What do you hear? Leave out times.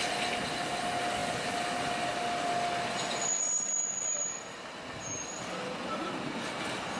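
Red on-track maintenance-of-way machines rolling through a railroad grade crossing.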